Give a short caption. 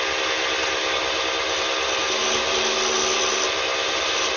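A few faint clicks and knocks as a metal chuck is handled at the lathe spindle.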